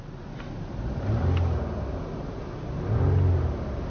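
2008 Lexus ES350's 3.5-litre V6 heard from inside the cabin, its revs swelling up and falling back twice, each time for under a second.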